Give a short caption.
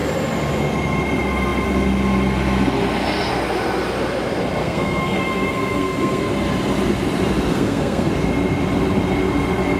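LNER Azuma Class 800 bi-mode train running on its underfloor diesel engines and moving slowly along the platform.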